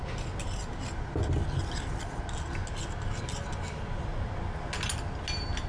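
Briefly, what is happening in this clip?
A metal spoon clinking and tapping against a small steel bowl as cornflour and water are stirred into a slurry.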